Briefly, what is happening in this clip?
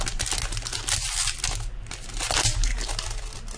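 Hands tearing open a foil hockey-card pack and crinkling the wrapper.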